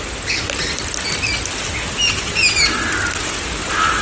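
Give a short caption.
Small birds chirping in short, scattered calls, with a few faint clicks over a low steady background.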